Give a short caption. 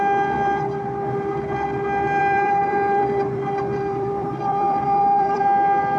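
AccTek CNC6090 small CNC router's spindle whining steadily as its bit carves a relief into wood.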